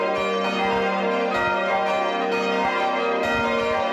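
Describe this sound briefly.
Full peal of five swinging church bells tuned g', b', c'', d'' and e-flat'' ringing together, heard close up inside the belfry. Four of the bells are 1962 Schilling bronze bells and one is a 1772 Stapf bell. The strikes overlap continuously and loudly, with a steady low hum from the largest bell under them.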